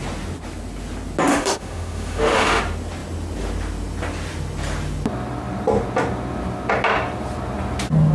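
Kitchen dishes and cutlery clattering: a loud clatter about a second in, a short swish soon after, then a few lighter clinks, two pairs close together, near the end.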